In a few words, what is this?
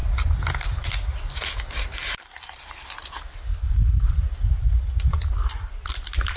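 wind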